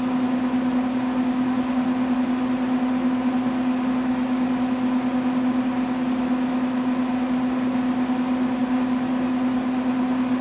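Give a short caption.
PDP-8/M minicomputer running steadily, its cooling fans and power supply giving a constant hum.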